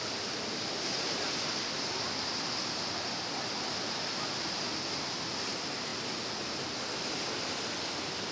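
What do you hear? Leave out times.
White water of the Düden River rushing steadily over rocks in fast rapids: a constant, loud, even hiss of water with no breaks.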